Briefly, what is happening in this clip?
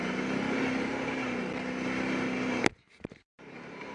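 Quad (ATV) engine running as it drives along a snowy trail, its pitch mostly steady with small rises and dips as the throttle changes.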